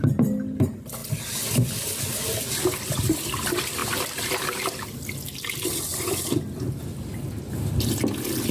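Tap water running into a rice cooker's inner pot in a stainless steel sink while rice is swished and rinsed by hand, and the cloudy rinse water is poured off into the sink. A few knocks of the pot against the sink come in the first couple of seconds.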